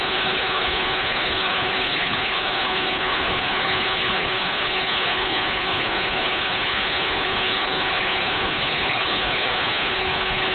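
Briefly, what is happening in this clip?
Steady static hiss with a few faint, constant hum tones, unchanged while the plane's motor current swings from idle to full power: the empty audio channel of an analog FPV video link rather than the aircraft's motor.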